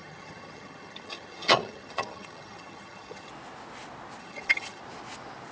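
Metal knocks as a car's rear brake caliper is swung down and seated over the new pads: one sharp knock a little under two seconds in, a smaller one just after, and a light click a few seconds later.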